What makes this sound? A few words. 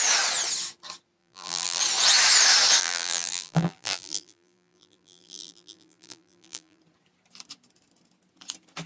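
electric drill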